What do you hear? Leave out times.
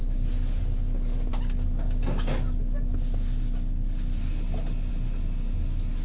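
Inside the car of a 183-series electric train: a steady low hum from the onboard equipment.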